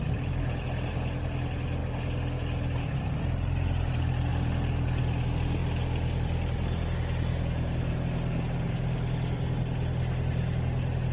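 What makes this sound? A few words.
forklift engine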